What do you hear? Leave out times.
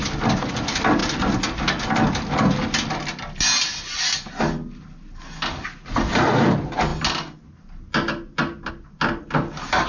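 Screwdriver backing out screws inside a stainless-steel range hood, with small clicks, taps and rustling of gloved hands and wires against the sheet metal.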